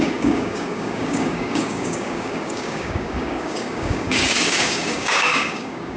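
Short handling noises: a brief rustle at the start, another lasting about half a second around four seconds in, then a sharp knock with a short rustling tail about a second later, the loudest sound.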